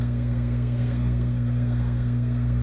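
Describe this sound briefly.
Steady low electrical hum of an aquarium pump motor, unchanging throughout.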